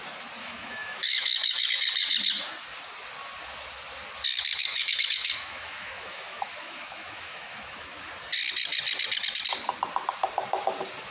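Baby sun conure chick giving food-begging calls: four bursts of rapid, pulsing high-pitched chirps, each lasting about a second, a few seconds apart, with a lower, softer run of pulses after the third burst.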